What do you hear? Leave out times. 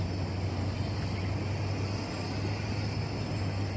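Steady outdoor background noise: a low, even hum with a faint high buzz above it, and no distinct splashes or knocks.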